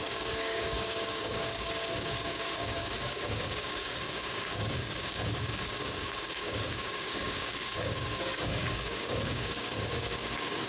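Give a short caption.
Grated garlic sizzling gently in a little oil in a pressure-cooker pot over low to medium heat, a steady soft hiss as it browns toward golden.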